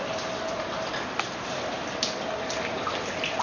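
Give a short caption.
Steady rain, with many separate drops dripping off a corrugated roof edge and landing sharply close by on wet ground and puddles.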